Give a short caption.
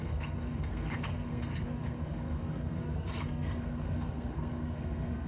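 Light, irregular clicks and taps of small plastic and metal parts being handled and fitted on a 3D printer's bed carriage, over a steady low hum.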